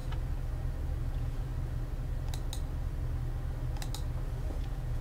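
Computer mouse clicking about five times, in three short groups roughly two seconds apart, over a steady low hum.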